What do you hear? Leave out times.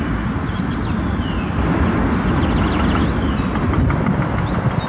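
Diesel lorry engine running steadily at low revs, with birds chirping and whistling over it.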